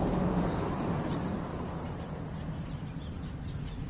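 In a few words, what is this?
vehicle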